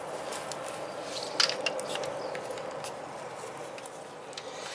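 A metal-framed solar panel handled and turned over by hand: a few light knocks and clicks from the frame over a steady background rush.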